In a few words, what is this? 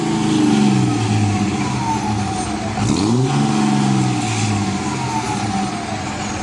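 diesel truck exhaust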